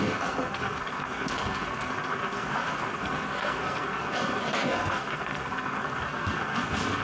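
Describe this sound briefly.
A pot of soup simmering steadily on a gas stove, with scattered clinks and knocks of dishes and utensils being handled.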